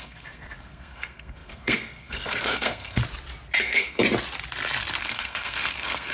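The ring-pull lid of a sealed Funko Soda can snapping open with a sharp pop about one and a half seconds in and being peeled off the metal can. A crinkling black plastic bag is then pulled out and squeezed, with crackling through the rest.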